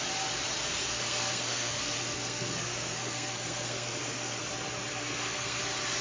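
A motor-driven machine running steadily: a constant low hum under an even rushing noise, with no change.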